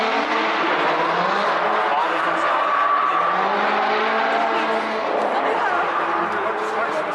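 Distant drift cars' engines revving, the pitch rising and falling and held steady for a stretch in the middle, with indistinct voices mixed in.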